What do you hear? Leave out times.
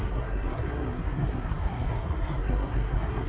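Steady engine and road rumble heard inside the cabin of a moving Maruti Suzuki Baleno, heaviest at the low end.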